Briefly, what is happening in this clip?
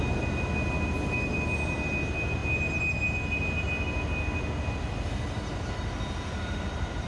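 Class 60 diesel locomotive hauling loaded stone wagons: its eight-cylinder diesel engine drones low under the rumble of the wagons, with steady high-pitched wheel squeal from the curves.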